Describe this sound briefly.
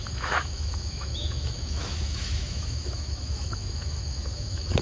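A steady chorus of insects buzzing at several high pitches, over a low steady rumble. Scattered short clicks and smacks come from a macaque chewing mango close to the microphone.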